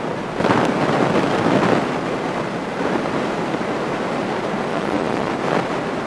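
Light single-engine airplane's piston engine and propeller running on the ground, heard from inside the cockpit as a steady rushing noise that swells slightly about half a second in.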